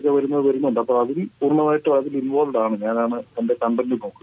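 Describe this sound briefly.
Speech only: a person talking continuously in a radio interview.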